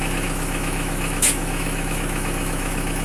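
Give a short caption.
Mitsubishi L300 pickup engine running steadily, heard from inside the cab.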